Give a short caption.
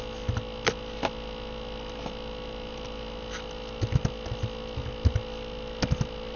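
Steady electrical hum with bursts of computer keyboard typing, quick runs of short clicks, several times.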